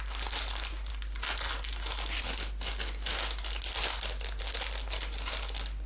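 Magnum ice-cream bar's shiny plastic wrapper being crinkled and torn open by hand: a dense, irregular run of sharp crackles, with a few louder ones.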